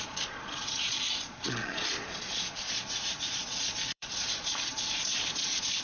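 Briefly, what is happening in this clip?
A gas furnace's flame sensor rod being scrubbed with abrasive cloth to clean it: quick, scratchy back-and-forth rubbing strokes in runs, broken by a few short pauses.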